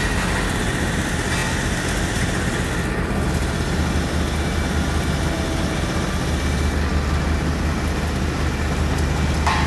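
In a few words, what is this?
engine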